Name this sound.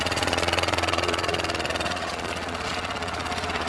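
ATV engine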